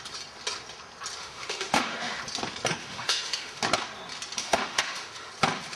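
Steel swords clashing against swords, shields and plate armour in a sparring bout. About ten sharp metallic clangs and knocks come at irregular intervals.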